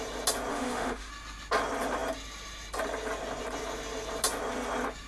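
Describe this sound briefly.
HP9862A X-Y plotter's drive motors moving the pen arm and carriage in quick repeated moves: a whirring in several short runs with brief pauses between.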